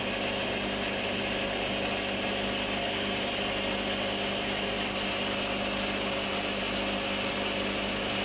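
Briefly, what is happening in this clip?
Aquarium pump humming steadily, with an even hiss over the hum.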